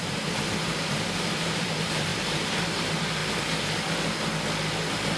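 Floatplane's engines and propellers droning steadily, heard from inside the cabin: a constant low hum under a broad rushing noise.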